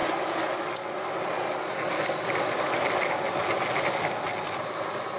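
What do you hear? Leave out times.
Car driving on a rough dirt road, heard from inside the cabin: a steady low engine and road hum.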